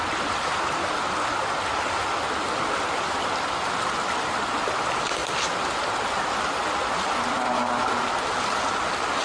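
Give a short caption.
Shallow creek running over rocks, a steady even rush of water. A couple of short sharp clicks come late on.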